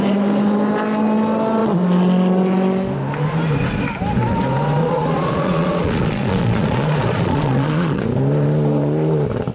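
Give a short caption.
Rally car engines at full throttle: the pitch climbs gear by gear and drops back at each change.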